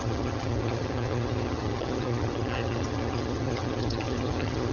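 Pakoras deep-frying in hot oil, a steady sizzle with scattered small crackles, over a low steady hum.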